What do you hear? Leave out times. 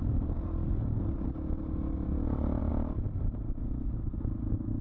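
Honda CB500X's 471 cc parallel-twin engine running under way on a dirt track, its pitch rising and falling several times with throttle and gear changes.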